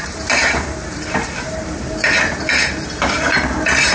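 Metal spatula scraping egg bhurji across a flat griddle (tawa) and onto a steel plate, in a series of short scrapes, some in quick pairs.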